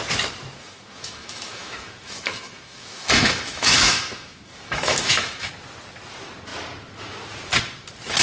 Sedbergh, Cumbria, UK - Looms in Farfield Mill
Farfield Mill has an attic full of old looms which local artisans use. This is the sound of one of the looms being operated. You can hear the lovely acoustics of the old mill building.